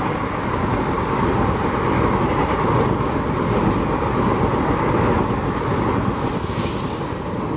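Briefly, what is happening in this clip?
Express train of ICF passenger coaches, hauled by a WAP-7 electric locomotive, passing at speed: a steady rushing rumble with wheels clacking over the rail joints.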